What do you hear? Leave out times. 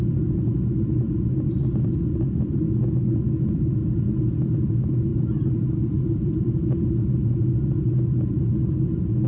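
Steady low cabin rumble inside a Boeing 777-200ER airliner in flight: engine and airflow noise, unchanging in pitch and level.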